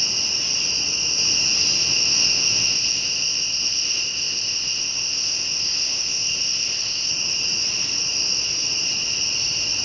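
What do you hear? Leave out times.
Late-summer night insect chorus, crickets among them.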